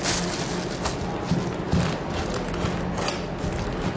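Wooden pestle pounding ground chili, spices and salt in a wooden mortar: a few dull knocks, the loudest about two seconds in, over a steady low hum.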